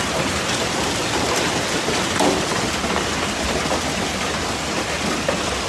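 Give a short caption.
Hail falling steadily on grass, pavement and the street: a dense, even hiss with scattered sharper clicks of stones striking hard surfaces.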